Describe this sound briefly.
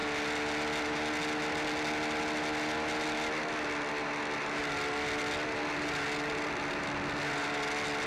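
Brushless electric motor of a radio-controlled speedboat whining at a steady high pitch under hard running, with water rushing, heard loud and close through a camera mounted on board.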